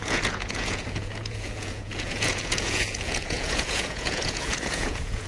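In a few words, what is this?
tarp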